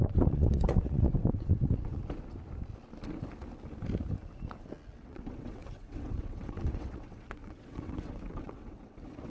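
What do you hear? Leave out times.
Wind buffeting the microphone over the rolling tyre noise of an electric mountain bike on a rocky, rooty forest trail, with sharp knocks and clatters as the bike hits bumps.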